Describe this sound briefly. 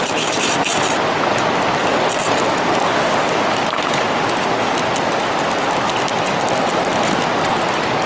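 Steady rush of a shallow creek flowing over stones.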